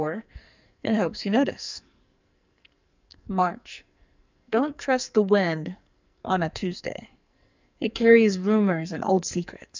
Speech > Solo speech
Calendar Wisdom – Vol. 1
A monthly dose of surreal and soulful wisdom—perfect for daily inspiration, audio reels, or comfort playlists. January “Begin, even if it’s messy. Especially if it’s messy. Clean starts are overrated.” February “Love doesn’t always knock. Sometimes it just leaves weird snacks at your door and hopes you notice.” March “Don’t trust the wind on a Tuesday. It carries rumors and old secrets.” April “It’s okay to bloom late. The moon doesn’t show up ‘til nightfall, and no one complains.” May “Water your weird. Seriously. Whatever makes you strange might just make you brilliant.” June “Sunshine is free, naps are legal, and you are allowed to feel good for no reason at all.” July “You are not behind. Time isn’t a race—it’s a dance. And you’ve got great moves.” August “Sweat is just your body crying happy tears because you’re alive and moving. Hydrate.” September “If you’re lost, ask the trees. They’ve been standing still long enough to notice everything.”
calendarwisdom, voiceaffirmations, Voiceover, weirdadvice